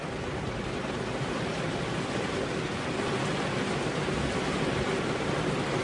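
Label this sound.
rain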